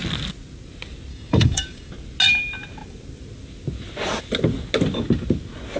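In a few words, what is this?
frying pan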